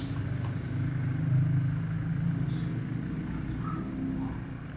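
A steady low engine drone, slightly rising and falling in level, with a few faint small ticks over it.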